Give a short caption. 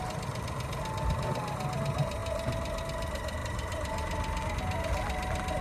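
Small Maruti car's three-cylinder engine running steadily at low revs, its pitch stepping up and down a little, with a few low thumps.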